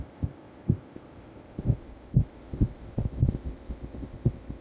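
Wind buffeting a phone's microphone: irregular low rumbling thumps coming in gusts, with short quiet gaps between them.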